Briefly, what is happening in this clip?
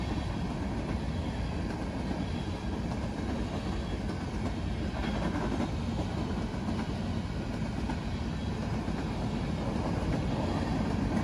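Covered hopper cars of a BNSF grain train rolling past, their steel wheels on the rails making a steady, low rolling noise.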